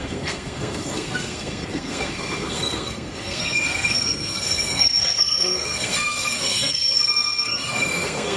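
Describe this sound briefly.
Narrow-gauge train cars rolling along the track with a steady low rumble.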